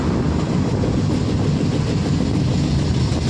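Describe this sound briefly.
Double-stack intermodal container train rolling steadily on its well cars, a continuous noise of steel wheels on rail heard from a car driving alongside it.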